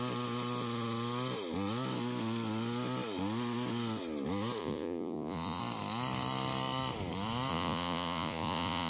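Chainsaw with a 22-inch bar running at full throttle while cutting into a mahogany trunk near its base. The engine note dips and picks back up several times as the chain bites into the wood.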